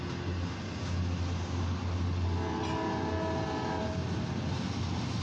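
Double-stack intermodal freight train running past on the rails with a steady low rumble. About two and a half seconds in, a locomotive horn sounds one steady chord for about a second and a half.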